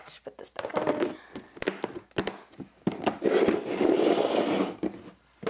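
Hands handling and rummaging through clear plastic storage containers on a wooden workbench: scattered clicks and knocks, with a denser stretch of rustling and scraping about two and a half to four and a half seconds in.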